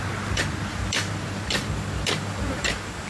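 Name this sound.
hoe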